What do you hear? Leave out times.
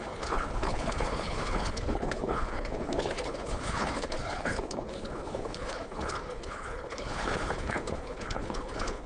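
Alta Redshift MXR electric dirt bike ridden over a rocky trail: the bike's tyres, chain and chassis rattle and clatter over the rocks, with many sharp clicks and knocks.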